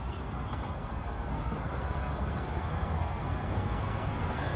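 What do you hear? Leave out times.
Skateboard wheels rolling on smooth concrete, a low rumble that grows steadily louder as the board comes closer.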